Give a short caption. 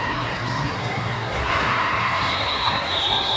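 Volleyball gym sounds: sneakers squeaking on the hardwood court several times.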